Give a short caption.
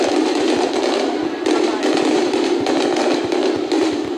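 Fireworks display: aerial shells bursting in a dense, rapid run of bangs, pops and crackles, swelling in several louder surges.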